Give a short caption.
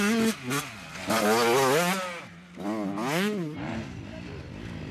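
Enduro dirt bike engines revving hard as riders come through one after another, the pitch climbing and dropping with each throttle and gear change.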